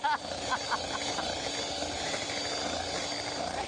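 Electric hand mixer running steadily, its beaters whirring through cake batter in a glass bowl.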